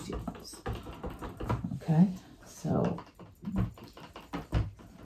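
Wooden stir sticks clicking and tapping quickly and irregularly against the sides of plastic cups as acrylic pouring paint is stirred.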